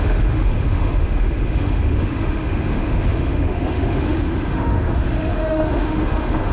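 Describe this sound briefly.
Hong Kong tram running close by.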